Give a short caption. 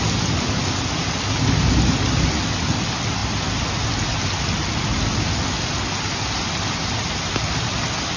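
Steady heavy rain falling.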